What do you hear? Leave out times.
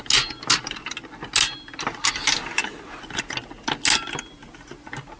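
Hard plastic parts of a G1 Ultra Magnus toy clicking and clacking as a fist is pressed into its arm and the pieces are handled.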